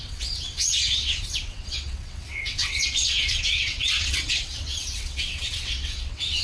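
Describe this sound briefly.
Eurasian tree sparrows chirping.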